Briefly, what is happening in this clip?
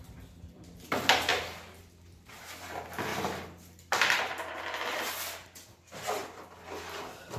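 Carrom game in play.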